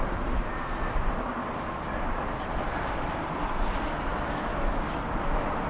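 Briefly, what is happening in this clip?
Embraer E-Jet regional jet's twin turbofan engines running on final approach as it passes low overhead.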